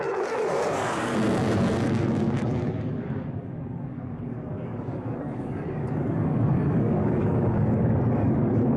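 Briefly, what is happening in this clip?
Jet noise from USAF Thunderbirds F-16 Fighting Falcons splitting apart in a bomb burst overhead.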